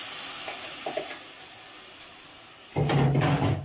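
Tomato mixture sizzling in a frying pan on a gas stove, the hiss fading, then about three seconds in a loud burst of spoon clatter and scraping in the pan as it is stirred.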